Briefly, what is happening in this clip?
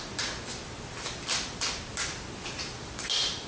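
Tarot cards being handled: a dozen or so light, quick taps and flicks of card against card and tabletop.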